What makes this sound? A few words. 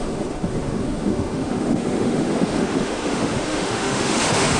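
ocean waves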